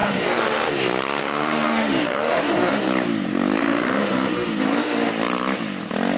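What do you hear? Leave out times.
Dirt bike engine revving hard, its pitch rising and falling over and over as the throttle is worked.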